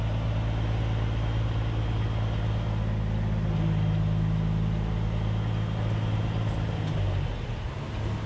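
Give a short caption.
Diesel engine of a semi truck running at low revs inside the cab, its note stepping up and down several times as the truck is maneuvered at low speed into a parking spot.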